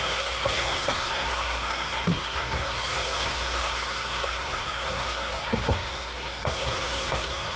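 Steady sizzling hiss of vegetables and sauce cooking in a stainless steel pot while they are stirred with a wooden spoon, with a few light knocks of the spoon against the pot.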